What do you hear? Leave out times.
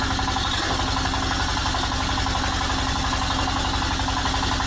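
Diesel engine of a small hydraulic water-well drilling rig running steadily, with a few sharp knocks as the drill pipes are handled and taken out of the borehole.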